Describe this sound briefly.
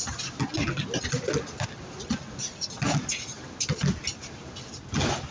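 Basketball bouncing on a hard outdoor court, irregular dull thumps from dribbling and play, a few of them louder.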